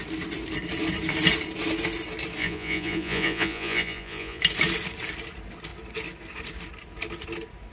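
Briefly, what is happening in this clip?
Stacked Pringles nori (seaweed) potato crisps sliding out of their can onto a ceramic plate, a run of light, brittle clicks and rustles as the hand guides and spreads them.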